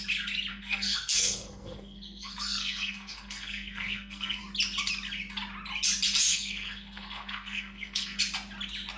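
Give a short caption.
Budgerigar chattering and warbling without a break.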